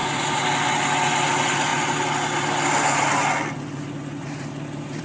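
4x4 off-road vehicle engine running hard during a tow recovery in snow. About three and a half seconds in, the sound drops sharply to quieter, steady running.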